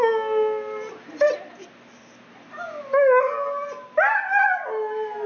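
Husky howling in several drawn-out calls that waver and fall in pitch, with short breaks between them.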